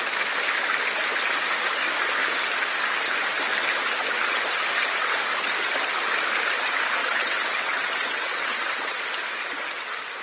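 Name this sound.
stream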